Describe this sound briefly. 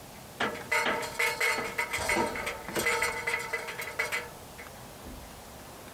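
Metal chimney pipe clanking and ringing as a section is fitted at the top of the flue.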